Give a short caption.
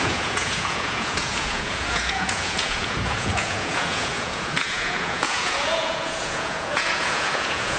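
Ice hockey play in a rink: sticks and puck clacking and thuds against the boards over a steady scraping haze, with distant players' voices.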